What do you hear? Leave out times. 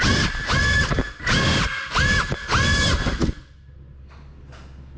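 FPV drone's electric motors and propellers whining, the pitch rising and falling with the throttle.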